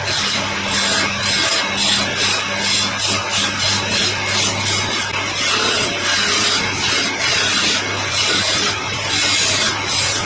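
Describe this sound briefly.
Wood lathe running while a hand-held turning chisel scrapes and cuts a spinning blank of laminated wood rings.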